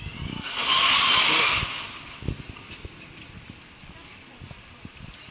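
Street traffic: a vehicle passes with a brief rushing hiss that swells and fades about half a second in. Quieter street background follows, with a few soft knocks.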